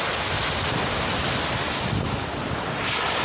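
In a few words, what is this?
ocean waves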